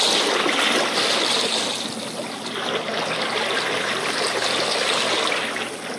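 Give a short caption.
Water gurgling and splashing along the hull of a small boat, coming in uneven surges.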